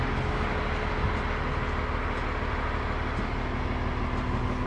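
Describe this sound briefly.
Heavy wrecker's engine idling steadily.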